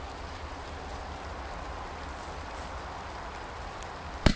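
Steady hiss, then about four and a half seconds in a Korsar 8 firecracker explodes under a metal milk can: a very loud bang with a second crack right after it, dying away within about half a second.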